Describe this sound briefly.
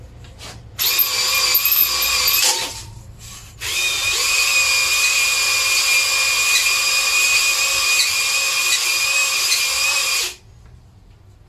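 Cordless drill whining steadily as it spins a cylinder hone inside a Lister D engine's cylinder bore, taking the roughness off the bore. It runs in several long stretches with short stops between.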